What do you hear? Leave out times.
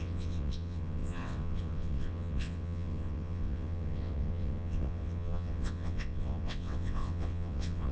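Close-up eating sounds of braised snails.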